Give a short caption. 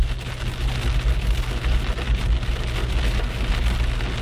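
Heavy rain hitting a moving car, heard from inside the cabin, over a steady low hum of engine and tyres on the wet road.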